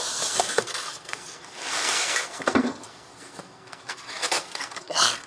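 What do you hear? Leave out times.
Styrofoam packing and a cardboard box being pulled apart, with scraping and rustling. Steel engine-stand parts clank down onto plywood between the scrapes.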